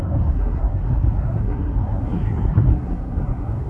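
Steady low road rumble heard inside a moving car's cabin: tyres running on a snow-covered highway, with a short bump about three seconds in.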